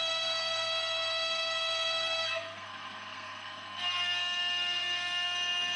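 Recorded railcar horn played through the onboard loudspeaker of a Jouef X 72500 model railcar: one long blast ending about a third of the way in, then after a short pause a second, slightly higher, long blast. A faint steady hum runs underneath.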